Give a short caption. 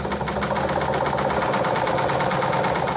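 Juki DIA Rotary 7 sewing machine running steadily at speed to wind a bobbin, with a rapid, even ticking from the mechanism.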